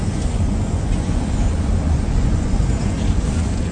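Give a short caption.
Steady low rumble of a car's engine and tyres heard from inside the cabin as the car creeps forward.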